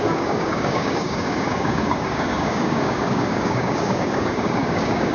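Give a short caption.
Freight wagons loaded with steel coils and shipping containers rolling past at speed: the steady, loud noise of steel wheels running on the rails.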